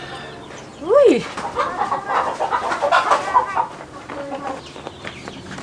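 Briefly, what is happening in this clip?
Chickens clucking, in scattered short calls.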